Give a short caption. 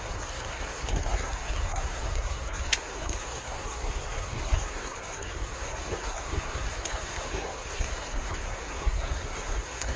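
Shallow stream running over stones in a steady rush, with a low rumble on the microphone and a few sharp clicks.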